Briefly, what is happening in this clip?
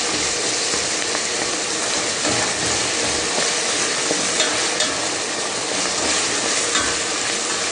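Ground pork, garlic, onion and ginger sizzling in hot oil in a metal pot, a steady frying hiss.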